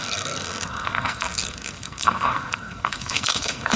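Hands handling a plastic eyeliner pen: crinkling and scraping noises, then a quick run of sharp plastic clicks in the last second or so, the loudest part.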